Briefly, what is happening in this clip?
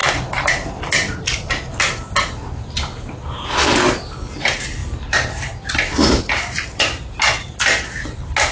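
Close-up slurping and chewing of instant noodles in irregular short bursts, with a few louder slurps.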